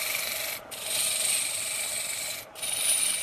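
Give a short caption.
Lathe chisel cutting a spinning redwood vase blank on a wood lathe: a continuous hissing scrape of wood being shaved, broken by many short gaps as the tool lifts off the wood. A steady hum runs under it from the lathe motor.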